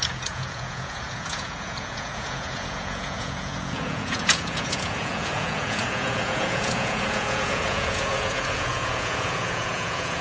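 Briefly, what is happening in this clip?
Tractor engine running under load with a front-mounted snowblower clearing snow, a steady mechanical drone with a few sharp clicks.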